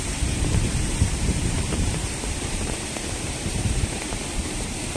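Steady rain falling, an even hiss with no distinct splashes or knocks, and a faint steady high note above it.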